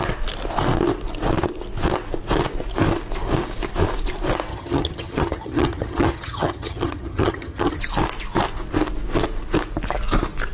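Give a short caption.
Biting and chewing a block of frozen shaved ice topped with passion fruit pulp: a dense, steady run of crisp crunches.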